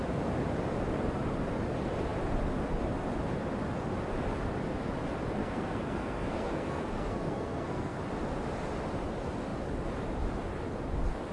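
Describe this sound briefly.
Heavy ocean surf breaking in a gale, with strong wind rushing and buffeting the microphone.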